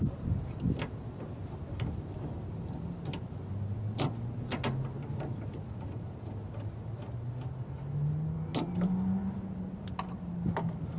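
Scattered sharp metallic clicks and taps from a brass AC valve core removal tool being worked by hand on a car's air-conditioning service port, its rod turned and pushed while trying to catch the Schrader valve core, which it fails to grab. A faint low hum wavers underneath.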